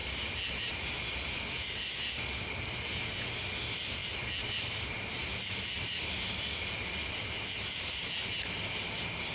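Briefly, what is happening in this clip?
Crickets and other night insects calling together.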